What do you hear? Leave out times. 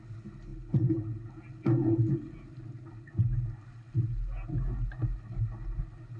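Water rushing and slapping along an Olson 25 sailboat's hull as it sails, a rough, uneven rumble with frequent irregular knocks and thumps.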